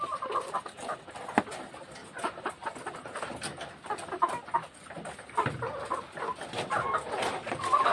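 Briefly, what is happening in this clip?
A flock of caged white laying hens clucking continuously, many birds calling over one another, with frequent sharp clicks and taps mixed in.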